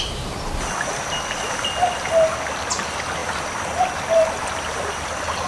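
Steady rush of flowing stream water. A bird gives a short, low two-note call twice, about two seconds apart.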